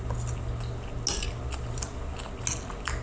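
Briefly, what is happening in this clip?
Metal spoon and fork clicking and scraping on a plate between mouthfuls of chewing.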